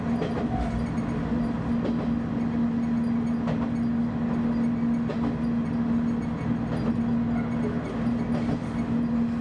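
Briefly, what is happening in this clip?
KiHa 31 diesel railcar under way.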